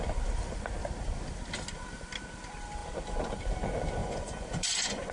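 Wind rumbling on the microphone over water washing against a boat's hull, with a few light knocks and a short hiss about four and a half seconds in.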